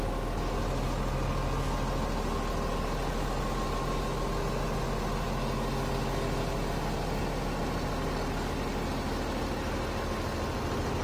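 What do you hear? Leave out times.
Cummins ISL9 inline-six diesel engine of a Peterbilt 320 garbage truck idling steadily.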